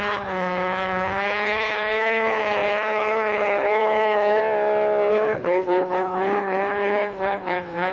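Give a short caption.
Snowmobile engine running hard at high revs.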